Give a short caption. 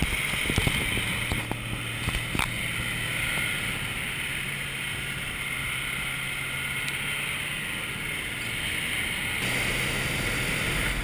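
Four-wheel-drive vehicle driving over sand dunes, heard from a camera on its side mirror: the engine running steadily under wind rush.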